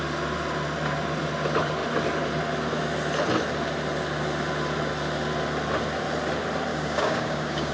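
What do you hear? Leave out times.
A JCB 140 excavator's Cummins diesel engine running steadily under load.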